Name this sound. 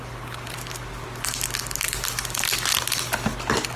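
plastic wrapping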